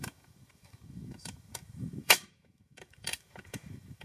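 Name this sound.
circlip pliers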